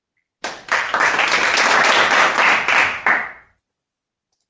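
Brief clapping: a quick run of claps for about three seconds, starting about half a second in and tailing off.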